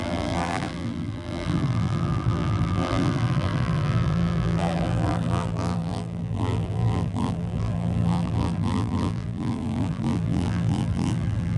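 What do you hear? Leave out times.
Dirt bike engines running and revving up and down, the pitch swinging repeatedly as the throttle opens and closes.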